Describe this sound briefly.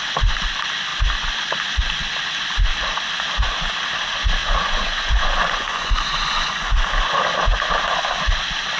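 Heavy thunderstorm rain hissing steadily, with frequent dull low thumps and scattered small ticks of drops.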